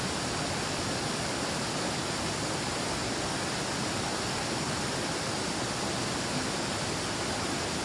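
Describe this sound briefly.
Small waterfall rushing heavily into a pool: a steady, unbroken wash of falling water.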